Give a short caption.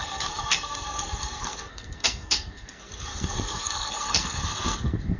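Brass SM32 jackshaft locomotive chassis on test, its 500 rpm 12 V geared motor and 1:54 brass bevel gear drive whining as it runs.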